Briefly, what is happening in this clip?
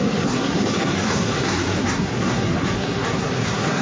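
A freight train passing close by: a CN GE ES44AC diesel locomotive's engine running strongly.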